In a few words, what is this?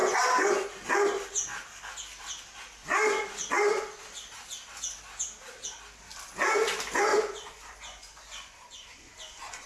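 dog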